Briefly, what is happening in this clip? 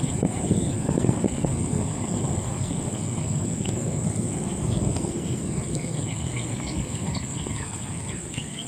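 Marsh ambience: a steady high insect drone with scattered short bird chirps.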